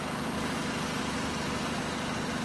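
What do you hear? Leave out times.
Mazda 3's 1.6-litre four-cylinder engine idling steadily, heard close to the tailpipe at the rear of the car.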